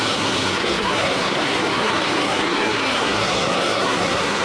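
Diesel hydraulic power pack and vibratory hammer running steadily, driving a steel caisson into the ground. It makes a dense, even machine noise with a low hum, and there is one short click about half a second in.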